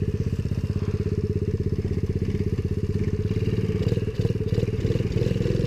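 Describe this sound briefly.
Coolster 70cc pit bike's small single-cylinder four-stroke engine running steadily, heard close up from the bike itself.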